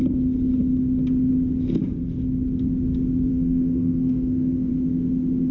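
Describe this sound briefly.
A steady low machine hum holding one pitch, with a few light clicks of a plastic control box being handled.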